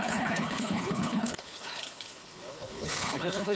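Men's voices for the first second and a half, then a quieter outdoor stretch in which a horse snorts once, a short breathy burst about three seconds in, before a man starts to speak.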